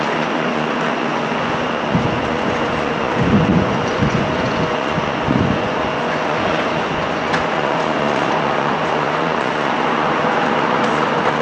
Queens Square, Belfast, UK - Albert Memorial Clock
Recording of pedestrians, vehicles, cyclists, and skateboarders in windy conditions.
County Antrim, Northern Ireland, United Kingdom